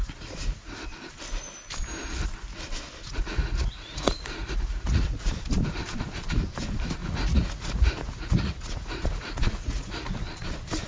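Footfalls of a trail runner running on a trail, with hard panting breath.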